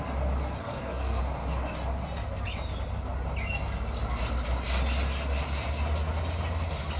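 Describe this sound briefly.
Crawler bulldozer's diesel engine running steadily under load while its steel tracks clank and squeal as it pushes dirt and stone.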